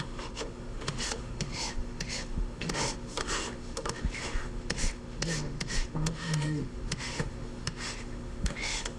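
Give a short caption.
Metal spoon stirring and scraping in a small saucepan of bubbling, melted bubble gum: a continual, irregular run of clinks and scrapes against the pan, with sizzling from the boil. A steady hum runs underneath.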